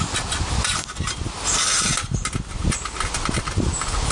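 Thin metal rods being pushed through small holes in a tin-can hobo stove, scraping and clicking against the can's sheet metal, with a longer scrape about one and a half seconds in. A low rumble runs underneath.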